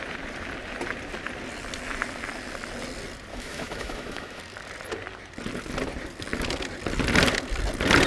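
E-mountain bike's tyres rolling fast over a gravel and tarmac race track with a steady hiss. Near the end the bike clatters loudly, with two big knocks, as it drops down stone steps.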